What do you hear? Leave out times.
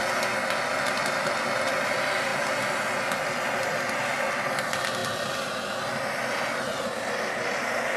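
Handheld kitchen blowtorch flame hissing steadily as it caramelizes a sugar topping on custard.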